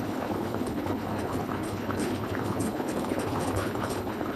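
Coconut-cashew vegetable kurma gravy boiling in an open pan: a steady soft hiss with small scattered pops of bursting bubbles, and a brief click near the end.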